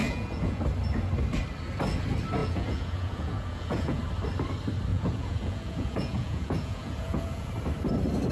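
Railway carriage wheels rolling over rail joints and points: irregular sharp clicks over a steady low rumble, the rumble growing louder near the end.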